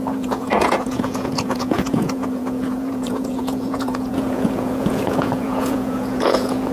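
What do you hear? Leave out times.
Close-miked eating sounds: biting and chewing mutton curry pieces eaten by hand, with many small clicks over a steady low hum.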